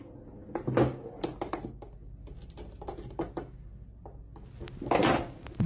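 Small balls on a toy pool table clicking and knocking as a cat bats them with its paw: a scattering of light clicks, with a louder rattle about four and a half seconds in.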